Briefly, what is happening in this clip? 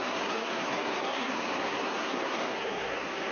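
A stream running: a steady rush of flowing water with a few faint clicks.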